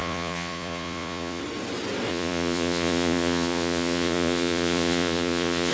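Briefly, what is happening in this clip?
Freight cars of a CSX coal train rolling steadily past, with continuous rumble and rhythmic wheel clatter over the rail.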